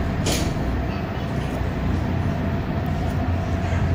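Steady low background rumble, with one short sharp click about half a second in.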